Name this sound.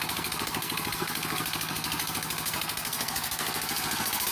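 tractor engine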